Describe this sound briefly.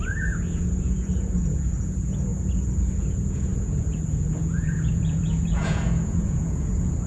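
Dusk outdoor ambience over forest: a steady high-pitched insect drone.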